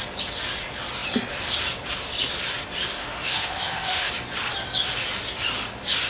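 Paintbrush strokes on a window frame: a repeated brushing rub, about two strokes a second.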